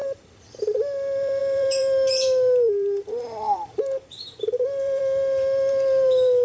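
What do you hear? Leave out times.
Caged ringneck dove (puter pelung, Streptopelia risoria) cooing over and over.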